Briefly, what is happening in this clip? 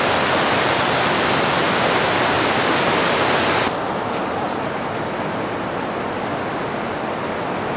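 Waterfall water rushing.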